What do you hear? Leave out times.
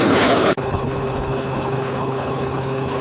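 Military jets in formation flying overhead.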